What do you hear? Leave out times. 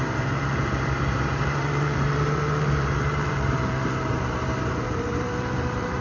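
Snowmobile engine running steadily, its revs rising and falling several times as the throttle changes.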